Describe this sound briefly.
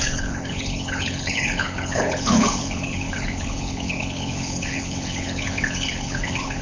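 Aquarium air bubbles trickling and popping at the water surface in a steady run of small splashes, over a steady low hum.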